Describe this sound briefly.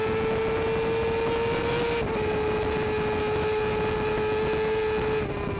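Kawasaki ZXR400 race bike's inline-four with a Pipewerx exhaust howling at high revs at full throttle.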